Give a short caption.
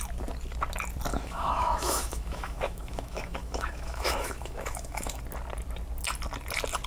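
Close-miked chewing and biting of a chewy, spicy buldak noodle wrap (buldak ssam): many small wet mouth clicks, with a few louder bites spread through.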